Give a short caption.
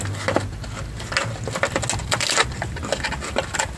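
Alaskan malamute gnawing a raw meaty bone: irregular sharp crunches and cracks of teeth on bone.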